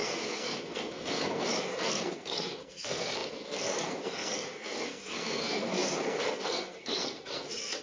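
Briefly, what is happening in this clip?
RC drift car (Exceed RC Drift King with a GTR body) driving and sliding on a hardwood floor: its motor running and its tyres scrubbing across the wood, with many short clicks and knocks throughout.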